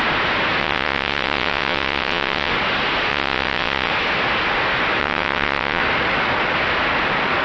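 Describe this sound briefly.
Steady loud rush of wind over the onboard camera beneath a flying E-flite A-10 Thunderbolt II RC jet, mixed with the running of its 64 mm electric ducted fans, with a faint steady tone under the rush.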